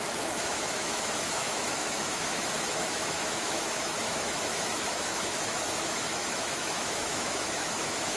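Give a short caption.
Mountain stream rushing steadily over rocks, with a few brief clicks over it.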